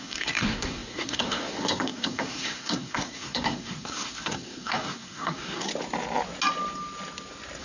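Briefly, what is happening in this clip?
Hand work on a skid steer's upper radiator hose: a screwdriver loosening the metal hose clamp and the rubber hose being worked off the radiator neck, giving irregular small clicks, taps and scrapes.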